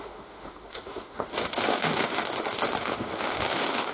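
Nacho chips crunching and crackling close to the microphone: a dense run of crisp crackles beginning about one and a half seconds in and easing off near the end.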